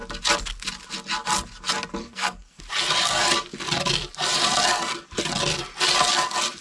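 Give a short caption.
A drawknife peeling bark off a wooden pole in many quick scraping strokes.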